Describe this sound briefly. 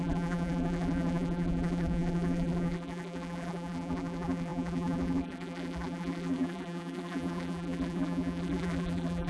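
A motor engine running steadily, a low drone with a constant hiss over it. The level changes abruptly a few times, like cuts between takes.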